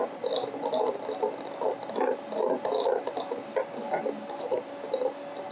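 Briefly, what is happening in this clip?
Electric hand mixer beating cake batter in a glass bowl: a faint steady motor hum under quick, irregular clicks and slaps of the beaters in the batter.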